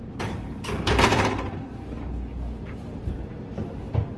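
Metal sheet pan slid onto a wire oven rack: a scraping rattle of pan on rack about a second in, then a short dull knock near the end as it is pushed home.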